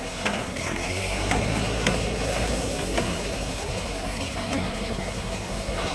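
Mahindra 595 DI tractor's diesel engine running at low speed as it tows a tipping trolley, a little louder in the middle, with a few scattered light knocks.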